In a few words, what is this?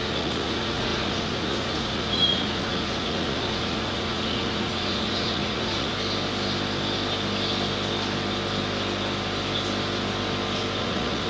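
hum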